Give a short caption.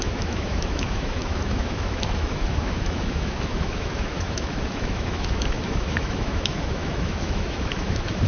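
Steady forest rain falling, with scattered individual drops ticking through the hiss.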